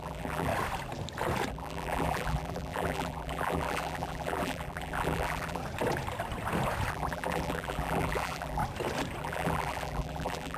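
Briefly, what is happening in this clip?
Canoe being rowed with oars in outrigger oarlocks: water splashing and rushing along the hull, with irregular knocks and clicks from the rowing gear.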